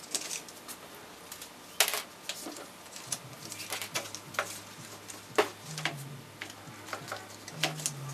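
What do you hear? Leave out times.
Irregular clicks, taps and scrapes of hand work on a furnace filter and a box fan: a screwdriver pokes holes in the filter's backing and plastic zip ties are threaded through the filter and the fan's plastic back grille.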